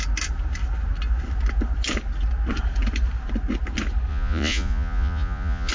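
Small wood fire crackling in the base of a Kelly Kettle, irregular sharp snaps and clicks, two louder ones about one and a half and five and a half seconds in, over a steady low rumble.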